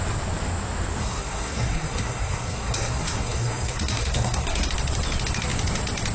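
Patio umbrella's crank-lift mechanism ratcheting as the handle is turned to open the canopy: a few scattered clicks, then a fast, steady run of clicks from about halfway through.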